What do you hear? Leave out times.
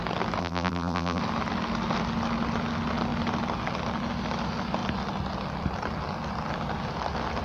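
Steady rain falling, a dense even hiss of many small drop hits.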